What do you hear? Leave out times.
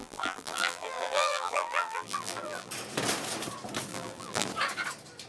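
Country chickens squawking and clucking in wire cages while one is caught by hand, with wings flapping: the birds' alarm calls at the catch.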